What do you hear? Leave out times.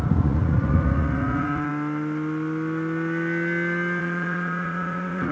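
Chevrolet Corvette Z06's 5.5-litre LT6 flat-plane-crank V8 accelerating hard.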